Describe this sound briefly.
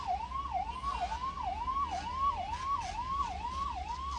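Ambulance siren on a fast yelp, a rising-and-falling wail repeating over and over without a break. It is heard from inside the moving vehicle over a low engine and road rumble.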